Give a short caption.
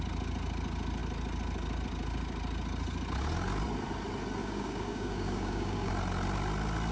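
Diesel tractor engine running under heavy load as the bogged-down tractor strains in mud, its pitch surging up and falling back several times.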